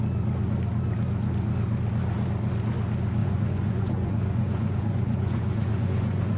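Engine of a small sightseeing boat running with a steady low drone, with some wash of water and wind over it.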